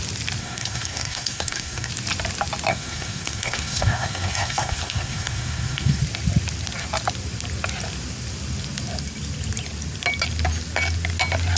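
Pork pieces sizzling in oil in a frying pan, with scattered sharp clicks of a metal spatula and tongs against the pan as the fried pieces are turned and lifted out.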